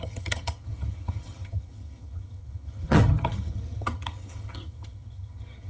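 A door bumps shut with a single thud about three seconds in, among faint scattered clicks and rustles of handling.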